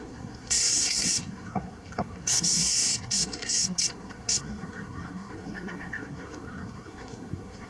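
Aerosol spray-paint can hissing in short blasts: two half-second sprays about a second and two and a half seconds in, then a run of four or five quick puffs, with a single light knock between them.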